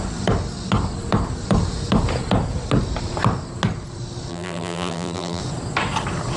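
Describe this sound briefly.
Hammer blows on old brick and mortar knocking bricks loose from a masonry column: a few scattered knocks.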